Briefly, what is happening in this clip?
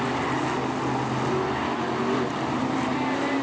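BriSCA F1 stock cars' V8 engines racing on the circuit: a loud, continuous din of several engines whose pitch rises and falls as the cars pass and lap.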